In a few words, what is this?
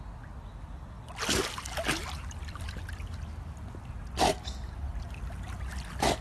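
dog swimming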